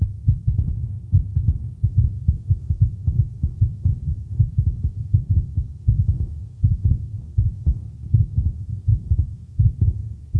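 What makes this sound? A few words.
music performance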